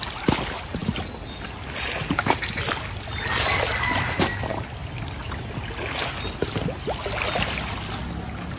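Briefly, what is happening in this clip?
Water splashing and streaming off a wet net trap as it is hauled out of the river and piled onto a bamboo raft, with scattered knocks of the gear on the raft.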